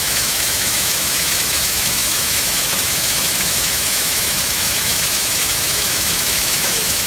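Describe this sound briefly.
Heavy rain falling steadily, with water pouring off an overflowing gutter and splashing onto a concrete driveway.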